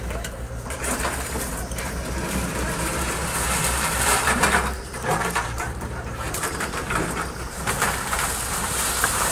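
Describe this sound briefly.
Diesel engine of a hydraulic excavator running steadily, with scraping, creaking and crashing of timber formwork and steel reinforcing bars as the bucket tears them out of a concrete foundation. The clatter swells and falls in waves.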